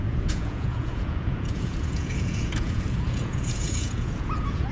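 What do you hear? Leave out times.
Open-air beach ambience.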